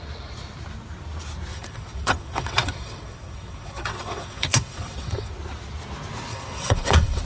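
Plastic clicks and knocks from a car's rear-seat centre armrest as its pop-out cup holder is pulled open: a few light clicks, a sharp double click about halfway through, and a heavier knock with a thud near the end, the loudest sound.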